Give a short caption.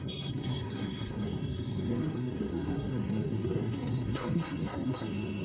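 Many vehicle horns sounding together in a long, steady chorus over the engine and traffic noise of a passing column of cars and motorcycles.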